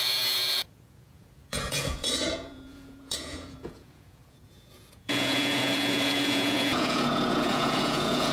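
An angle grinder's cutoff wheel cuts through steel tube and stops just under a second in. A few sharp clicks and knocks of small steel pieces follow. Then, about five seconds in, a narrow bench belt sander starts grinding a small steel part and runs steadily, its pitch shifting slightly partway through.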